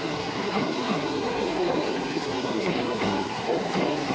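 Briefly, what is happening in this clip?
Electric commuter train moving alongside a station platform: a steady rumble of wheels on rail, with scattered sharp clicks as the wheels pass over rail joints.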